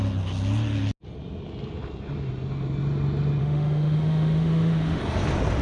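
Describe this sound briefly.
4x4 SUV engines driving an off-road course, the engine pitch rising and falling as the throttle opens and closes.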